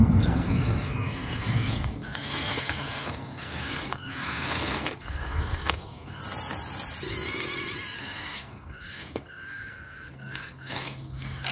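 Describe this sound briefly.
Small electric motor and gear drive of a 3D-printed 1/16-scale RC tractor running as it drives, its sound rising and falling as it moves and pushes into long grass.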